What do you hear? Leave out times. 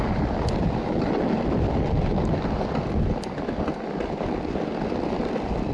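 Wind rushing over the microphone of a camera riding on a mountain bike.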